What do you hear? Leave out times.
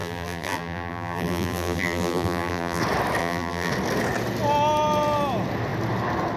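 Skateboard wheels rolling on asphalt.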